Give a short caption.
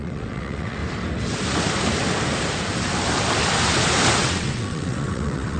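Small sea waves washing onto the shore, with wind on the microphone and a low steady rumble underneath.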